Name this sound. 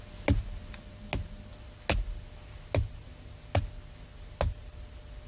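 footsteps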